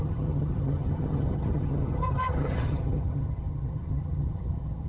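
Vehicle horn giving two quick toots about two seconds in, over a steady low rumble of wind on the microphone and engine noise from riding.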